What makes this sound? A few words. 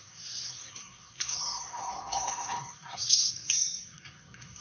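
bird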